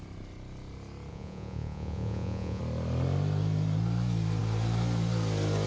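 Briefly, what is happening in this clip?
Kawasaki KX250 dirt bike engine running under a rider on a dirt trail. It pulls at low revs for much of the ride.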